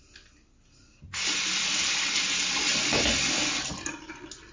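Bathroom sink tap turned on and running into the basin for about two and a half seconds, then shut off.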